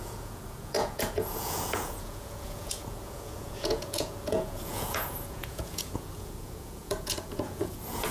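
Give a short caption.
Hand screwdriver tightening the neck bolts through the chrome neck plate of a Squier Affinity Telecaster: scattered light clicks of the bit seating in the screw heads and a few short scraping turns.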